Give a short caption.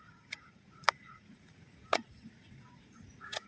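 Crows cawing a few times.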